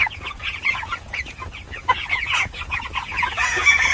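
A small flock of young chickens clucking and peeping, with many short, falling calls overlapping one another. The calls grow louder and harsher near the end.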